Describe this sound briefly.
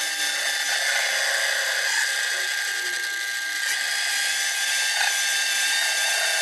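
Small metal lathe starting up.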